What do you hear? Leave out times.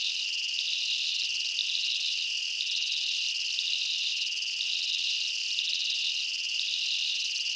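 Steady chorus of insects: a continuous high-pitched trill with a regular pulsing layered on top.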